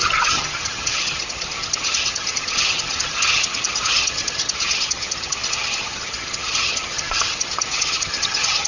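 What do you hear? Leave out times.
Spinning reel being cranked as a lure is retrieved: a faint, steady, quick ticking.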